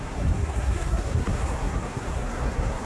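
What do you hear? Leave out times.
Wind buffeting the microphone over water rushing and splashing along the side of a moving canoe.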